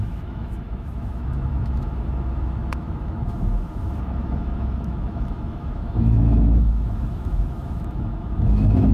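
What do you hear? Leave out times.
Steady low road rumble of a moving van heard from inside the cabin.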